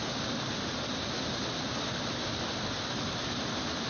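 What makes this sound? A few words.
waterfall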